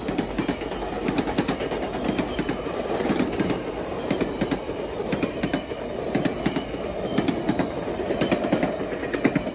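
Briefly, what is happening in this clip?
A passing train at a level crossing.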